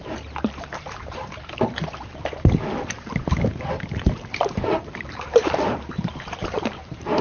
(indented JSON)
{
  "title": "Portugal - Coleja, Portugal",
  "date": "2014-02-20 11:00:00",
  "description": "Coleja, Portugal. Mapa Sonoro do Rio Douro. Douro River Sound Map.",
  "latitude": "41.14",
  "longitude": "-7.24",
  "altitude": "116",
  "timezone": "Europe/Lisbon"
}